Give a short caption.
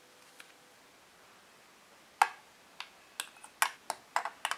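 Hard plastic model-kit parts being handled and set down on a tabletop, giving a run of sharp, irregular clicks and taps.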